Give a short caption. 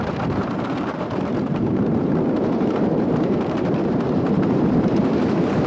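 Wooden roller coaster train running at speed along its track, heard from aboard: a steady, heavy rumble and clatter of the wheels on the wooden structure.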